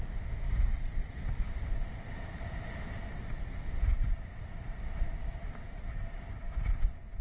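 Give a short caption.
Wind buffeting the microphone of a helmet-mounted action camera while riding a bicycle, with tyre rumble over cracked asphalt.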